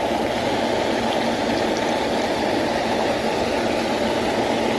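A steady rushing noise with a faint low hum underneath, even throughout and with no distinct events.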